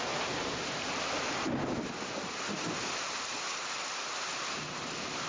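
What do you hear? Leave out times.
Heavy rain pouring steadily during a severe thunderstorm.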